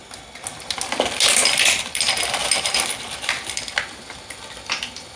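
Dry cat kibble poured from a plastic bag into a glass bowl: a dense, rattling patter of pellets hitting glass about half a second in, fading out after a couple of seconds, followed by a few separate clicks.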